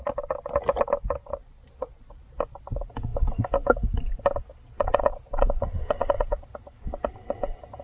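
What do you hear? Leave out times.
Muffled underwater sound of river water moving around an action camera held below the surface: frequent irregular clicks and knocks over low rumbling surges.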